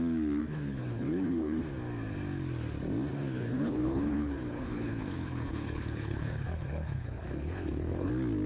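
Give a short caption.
KTM four-stroke motocross bike's single-cylinder engine revving hard under load, its pitch climbing and falling again and again as the throttle is opened and closed.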